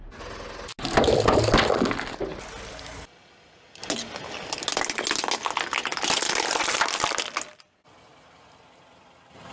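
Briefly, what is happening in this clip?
A car tyre rolling slowly over and crushing small objects on pavement: dense crackling, cracking and crunching as they break apart.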